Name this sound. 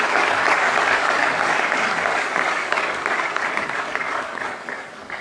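applause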